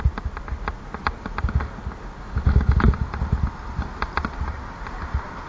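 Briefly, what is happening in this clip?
Raleigh Mustang Elite adventure bike and its mounted camera knocking and rattling over bumpy paving, with a low rumble underneath.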